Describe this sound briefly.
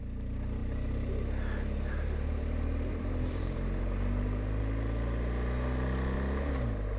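BMW R1250GS boxer-twin engine under acceleration.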